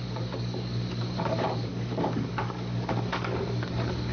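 Scattered light clicks, taps and clatter of small parts and a panel being handled, over a steady low hum.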